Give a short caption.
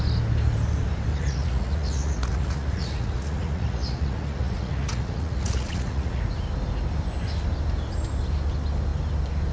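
Outdoor ambience with a steady low rumble and scattered faint short bird chirps.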